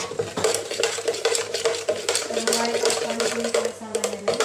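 A metal spoon stirring water in a stainless steel mug, clinking and scraping rapidly and continuously against the inside of the mug as spices are mixed in.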